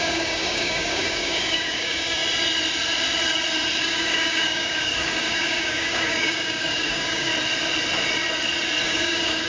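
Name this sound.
freight train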